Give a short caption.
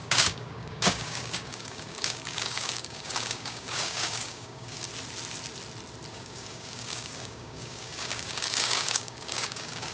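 Packaging being handled, crinkling and rustling in irregular bursts with scattered sharp clicks and taps.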